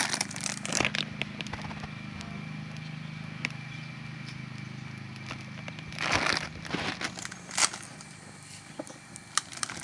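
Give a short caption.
Wood fire crackling and popping under a pot of boiling water, with the water bubbling.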